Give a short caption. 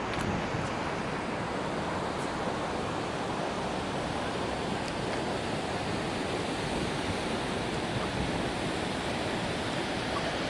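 Steady rush of Harajiri Falls, a wide curtain waterfall.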